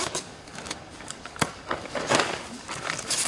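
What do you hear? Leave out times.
Clear plastic sheeting rustling and crinkling under hands.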